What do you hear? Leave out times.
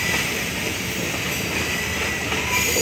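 Freight train rolling past at close range, its tank cars and covered hopper wagons rumbling steadily on the rails.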